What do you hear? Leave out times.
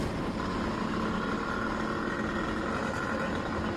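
Motor-vehicle traffic going by: a continuous engine and road noise that rises and eases off several times.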